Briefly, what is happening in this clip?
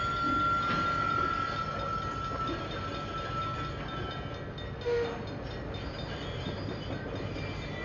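Freight train's heavy-duty flatcar with an oversized load and the caboose behind it rolling slowly past, a steady rumble with a few sharp clanks.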